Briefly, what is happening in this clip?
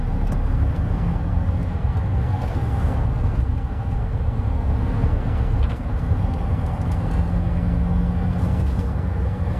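Hyundai Porter II light truck driving slowly along a narrow paved forest road: the diesel engine runs with tyre and road noise, its pitch rising and falling with the throttle. There are a few brief knocks along the way.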